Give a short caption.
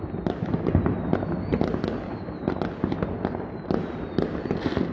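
Many New Year fireworks and firecrackers going off across the city in a dense, continuous run of bangs and crackles, with a few whistles falling in pitch.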